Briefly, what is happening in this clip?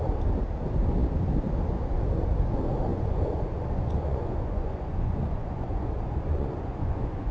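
Wind buffeting the microphone: a steady low rumble that swells and eases.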